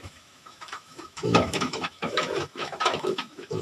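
Crossbred piglets grunting softly, with a light patter of hooves on the metal truck bed, starting about one and a half seconds in.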